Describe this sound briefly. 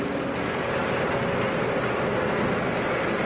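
Tractor engine and silage distributor (désileuse) running, throwing chopped silage out of its side chute.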